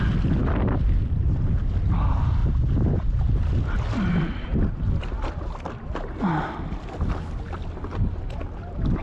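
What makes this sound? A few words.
paddle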